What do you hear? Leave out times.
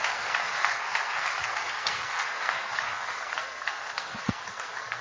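Audience applauding.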